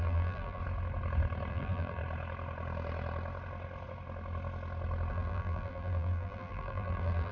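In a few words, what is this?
tractor engine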